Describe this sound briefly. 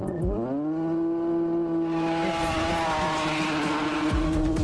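Turbocharged Mazda MX-3 engine revving hard during a drift.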